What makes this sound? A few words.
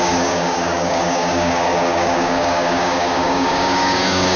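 motorcycle engine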